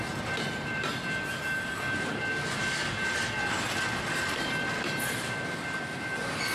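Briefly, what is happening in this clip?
Double-stack intermodal freight train's well cars rolling past: a steady rumble with irregular clicks and clanks from the wheels over the rail joints, and a thin steady high squeal running throughout.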